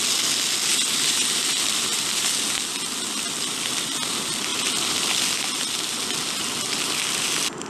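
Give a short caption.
Nürnberger Rostbratwürstchen sizzling and crackling in hot fat in a small pan over a gas cartridge stove.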